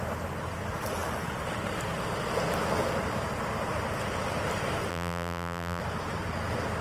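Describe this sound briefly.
Steady low drone of the cruise ship Pacific Explorer's engines and machinery, with wind buffeting the microphone and a wash of harbour water.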